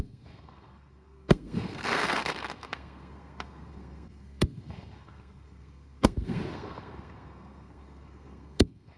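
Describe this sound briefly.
Titanium Fireworks Mafia 5-inch aerial shells firing in sequence.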